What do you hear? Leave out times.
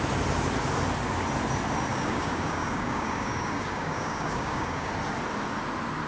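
Street traffic.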